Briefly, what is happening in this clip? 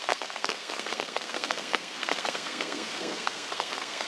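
Steady rain falling and pattering on surfaces, with many drops ticking.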